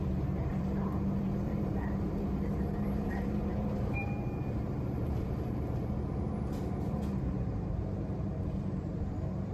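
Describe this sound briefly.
Cabin sound of a Nova Bus LFS Artic diesel city bus under way: a steady low engine drone with road noise.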